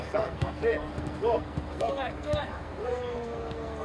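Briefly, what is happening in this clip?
Footballs being kicked in a passing drill: several sharp thuds of boots striking the ball.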